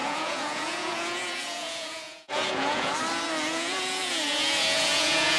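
Racing snowmobiles' two-stroke engines running at high revs, their pitch wavering up and down. The sound cuts out abruptly nearly two and a half seconds in and resumes, then holds a steadier high note.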